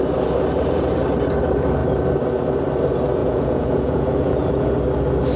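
Purse seiner's diesel engines running with a steady, even drone.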